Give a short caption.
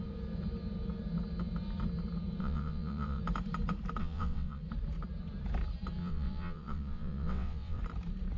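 Wheels rolling over paving and cobblestones: a steady low rumble throughout.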